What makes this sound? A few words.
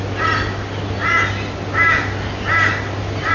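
bird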